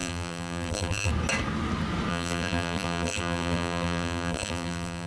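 A steel combination wrench clinking against the fittings on an Accusump oil accumulator's end cap as a fitting is tightened: about five sharp metallic clicks, the loudest about one and a half seconds in.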